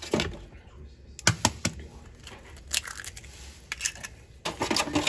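Eggs being cracked into a mixing bowl: several sharp taps and cracks of eggshell, with crackling as a shell is pulled apart by hand.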